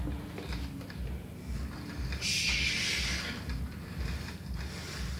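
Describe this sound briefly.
Gym cable machine worked by hand: the cable runs over its pulleys and the weight stack rises and falls as a bar is pulled down, with mechanical clicks and creaks.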